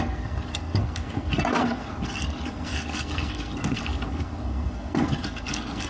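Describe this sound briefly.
Scattered clicks, taps and light scrapes of a small metal hand tool and plastic parts being worked on a 3D-printed RC car chassis, with a few louder clusters of clattering knocks, over a faint steady hum.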